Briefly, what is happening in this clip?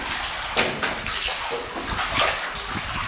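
Oars dipping and pulling through the water of a small rowed boat.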